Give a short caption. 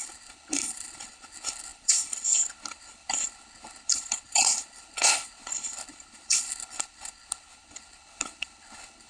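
Close-up eating: crunchy bites and chewing of raw cucumber with rice, with scattered sharp clicks of a metal spoon against the bowl, over a steady high hiss.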